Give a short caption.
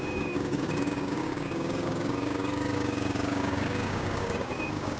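Yamaha VK540 snowmobile's two-stroke twin engine being started: a first short run, a brief drop-out.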